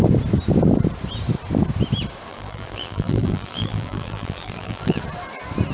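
Crickets and other autumn insects trilling steadily and high, with short chirps now and then. Wind buffets the microphone in low gusts, heaviest in the first second.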